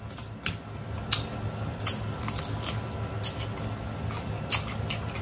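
Close-miked chewing and wet mouth smacking, with scattered sharp clicks of the lips and tongue.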